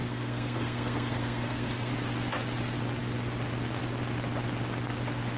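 Steady hiss and low hum of an early-1930s film soundtrack, with no dialogue, and a single faint click about two and a half seconds in.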